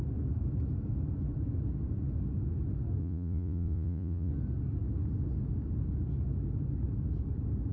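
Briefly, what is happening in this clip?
Boeing 787 cabin noise during the takeoff roll and lift-off: a loud, steady, deep rumble from the engines at takeoff power and the runway.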